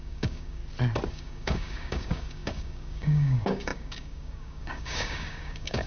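Scattered light knocks and clinks of serving plates being set down on a dining table, with a short low voiced grunt about three seconds in.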